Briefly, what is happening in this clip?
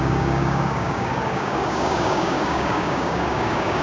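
Cars passing close by on the road one after another.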